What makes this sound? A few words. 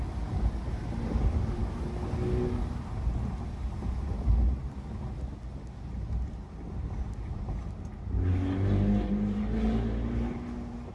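car engine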